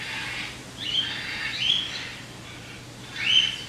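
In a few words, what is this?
tamarin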